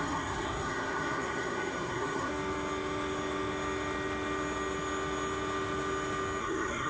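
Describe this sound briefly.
Bell 204B Huey's Lycoming T53 turboshaft and main rotor spooling up after light-off, heard from inside the cockpit.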